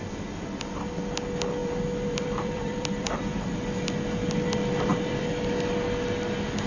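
Steady hum of a supermarket's air conditioning and refrigeration, with one constant mid-pitched tone running through it, and scattered sharp clicks and taps at irregular intervals.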